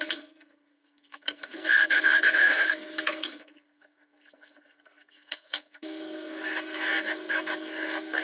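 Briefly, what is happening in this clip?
Wood lathe spinning a small wooden box blank while a hand-held turning chisel cuts it, a steady scraping hiss over the lathe's hum. It comes in five separate stretches broken by dead silences.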